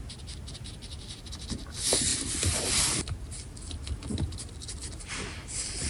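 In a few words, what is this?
sponge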